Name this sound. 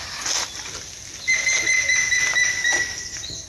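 bird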